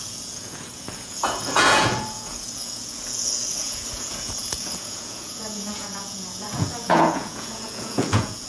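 A steady high-pitched hiss, with brief rustles and bumps of a phone being handled: one about one and a half seconds in and two sharper knocks near the end. A faint voice is heard around the middle.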